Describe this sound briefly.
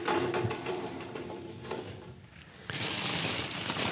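Potassium perchlorate powder being weighed out by hand: a scoop clicks and scrapes in a metal weighing pan.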